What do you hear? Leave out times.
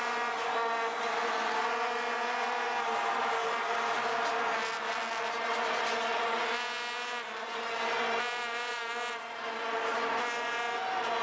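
Stadium crowd blowing vuvuzelas: a loud, steady buzzing drone of many plastic horns sounding on roughly one pitch.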